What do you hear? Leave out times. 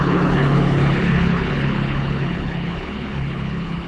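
An ambulance engine running as the van drives slowly across the station forecourt.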